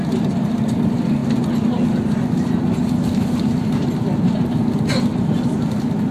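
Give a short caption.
Steady running noise of a diesel passenger railcar heard from inside the cabin as it moves slowly: a low hum and rumble.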